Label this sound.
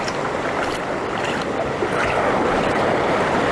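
ocean waves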